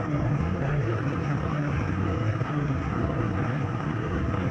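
Motorcycle engine running steadily at speed, with road and wind noise, inside a road tunnel.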